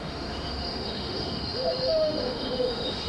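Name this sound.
pigeon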